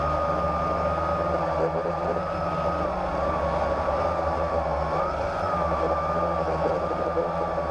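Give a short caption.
Blade 350 QX quadcopter's electric motors and propellers buzzing steadily, heard close up from its own onboard camera, with a high whine that wavers slightly in pitch as the throttle changes.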